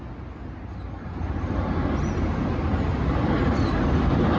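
Ferrari 488 Pista Spider's twin-turbo V8 approaching, its engine sound growing steadily louder from about a second in.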